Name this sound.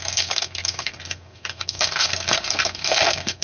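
card pack wrapper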